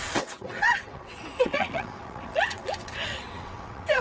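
A blown-up rubber balloon bursting with a single sharp bang about half a second in, followed by several short vocal sounds from a person.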